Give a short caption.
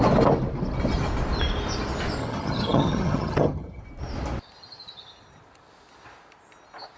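Outdoor noise on a scaffold with several knocks.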